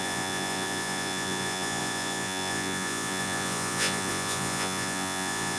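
Burners of two twinned 1985 Carrier 58GP natural-gas furnaces firing with the cabinet covers off: a steady rush of burning gas, before the blowers start. A single sharp click about four seconds in.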